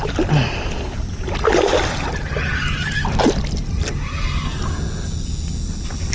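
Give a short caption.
Water splashing and sloshing around a paddleboard, with scattered small splashes and knocks over a steady low rumble.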